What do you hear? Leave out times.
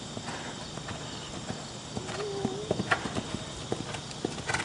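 Hoofbeats of a horse cantering on an arena's sand footing, scattered and dull, with a few louder knocks.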